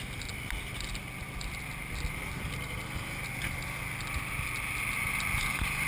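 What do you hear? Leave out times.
Small motor scooter engine running steadily at low speed.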